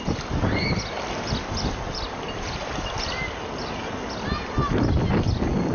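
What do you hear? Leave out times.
Outdoor waterside ambience: wind buffeting the microphone in uneven gusts.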